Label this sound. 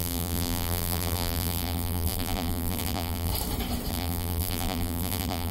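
cat toy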